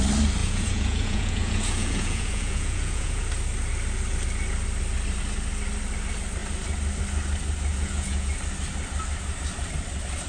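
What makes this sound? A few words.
vehicle engine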